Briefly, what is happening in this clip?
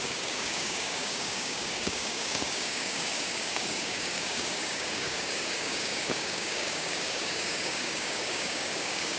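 Steady rushing of a mountain creek, an even wash of water noise with a few faint short ticks scattered through it.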